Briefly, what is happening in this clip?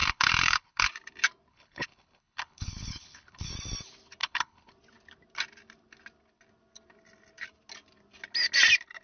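Cordless angle grinder grinding welds smooth on a welded-in steel patch panel, the disc's whine and hiss of metal coming in short bursts that stop and start.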